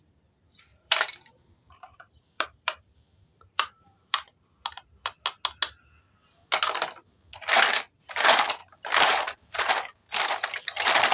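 Hollow plastic toy fruit and vegetable pieces clicking and knocking together in the hands. About halfway through, a run of longer rough scraping rustles starts, roughly one and a half a second, louder than the clicks.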